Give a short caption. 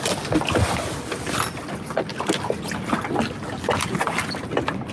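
Knife slicing and scraping through a fish's tough skin and flesh on a wooden deck, with irregular clicks, knocks and wet handling sounds over a steady background hiss of wind and water.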